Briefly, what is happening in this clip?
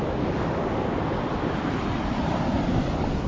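Ocean surf breaking and washing up over the sand at the water's edge: a continuous rushing and fizzing that swells and eases as each wave comes in.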